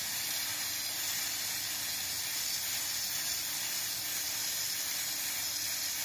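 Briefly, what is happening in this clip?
Sandblasting nozzle on a compressed-air hose blasting abrasive grit against a ship's steel hull: a loud, steady, unbroken hiss.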